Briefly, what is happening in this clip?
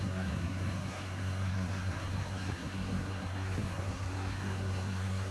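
Small motorboat's engine running steadily, a low hum with the boat under way.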